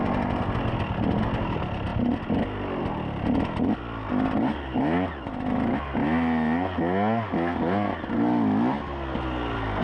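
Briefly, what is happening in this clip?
KTM 125 EXC two-stroke enduro engine revving up and down over and over as the throttle is worked.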